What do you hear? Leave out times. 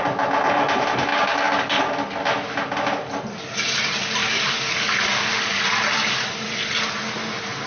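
Tap water running into a sink while a cutting board and cleaver are rinsed.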